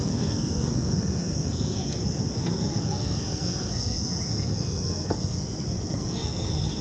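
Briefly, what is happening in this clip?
Steady high-pitched insect chirring over a low background rumble.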